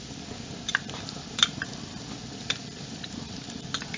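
Sliced onions sizzling steadily in a hot cast-iron pan, stirred with a wooden spatula, with a few sharp clicks of utensils against the pan and a jar.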